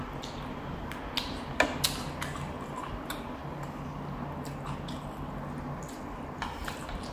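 Close-miked eating sounds: slurping rice noodles from a thick beef noodle soup, then chewing with wet mouth clicks and smacks, the two sharpest about one and a half seconds in.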